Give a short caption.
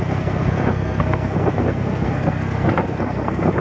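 Engine of a small wooden abra water taxi running steadily under way, a low even hum with a faint steady whine in it, and wind buffeting the microphone.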